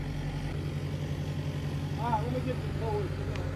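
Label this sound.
track loader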